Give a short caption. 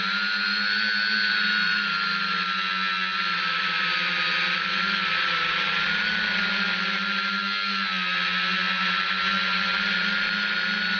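F550 hexacopter's six electric motors and propellers running in flight, heard from the craft's own onboard camera: a steady loud buzz and whine whose pitch wavers slightly as the throttle changes, with a thin constant high whine on top.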